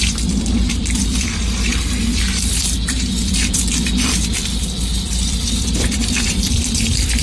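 Garden hose spraying water over a sheep's fleece, with steady splashing and pattering and scattered drips and squelches.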